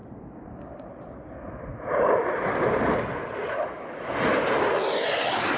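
Jet noise from the twin turbofan engines of an F-15 Eagle fighter passing low overhead, loud from about one and a half seconds in, with a second, brighter surge about halfway through as it comes closest.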